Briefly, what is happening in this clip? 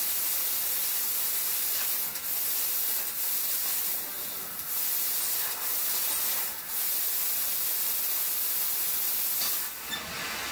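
BLM Adige CNC tube laser cutting machine running, a loud steady hiss that swells and eases.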